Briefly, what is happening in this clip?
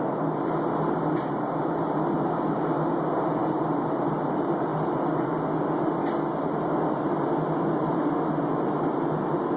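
Steady, loud rush of air from a hose-fed spray gun spraying finish onto wooden boards in a spray booth, with a few faint ticks.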